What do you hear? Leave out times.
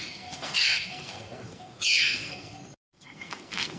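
A macaque screaming.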